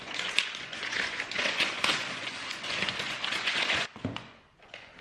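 Brown kraft paper wrapping being torn and crumpled off a parcel: a dense crackling rip for about four seconds that stops suddenly, followed by a soft knock.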